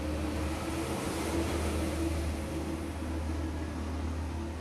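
A steady, loud, low mechanical hum with a constant drone over a faint hiss.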